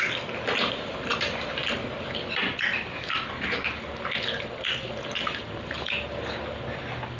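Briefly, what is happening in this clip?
A person chewing a mouthful of rice and dal with wet, irregular clicks and lip smacks, mixed with the soft sound of fingers working food on the plate.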